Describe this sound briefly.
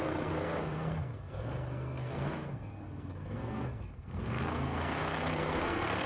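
Ultra4 rock-racing car's engine revving hard as it climbs boulders.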